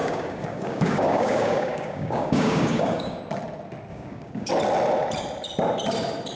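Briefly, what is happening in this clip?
Racquetball rally: the ball is struck by racquets and hits the walls again and again, each impact echoing in the enclosed court. Short high squeaks of sneakers on the court floor come in between.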